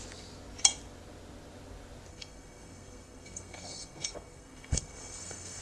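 Low steady hum with a sharp click about a second in, a few faint ticks, and a low thump near the end.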